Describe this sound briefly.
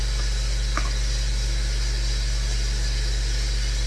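Steady low hum of a kitchen appliance's fan running, with a few light clicks and taps of utensils.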